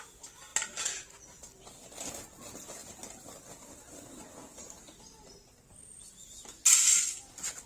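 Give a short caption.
A plastic bag rustling in about five short bursts, along with small plates clinking as they are set down on concrete.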